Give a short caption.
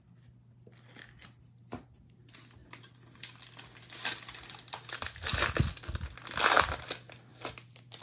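A 2021 Bowman Draft trading card pack's wrapper being torn open and crinkled.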